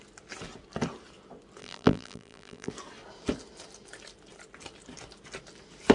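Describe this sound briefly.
A spatula stirring thick salt cod fritter batter in a plastic mixing bowl: soft wet squelching and scraping, with irregular taps of the spatula against the bowl.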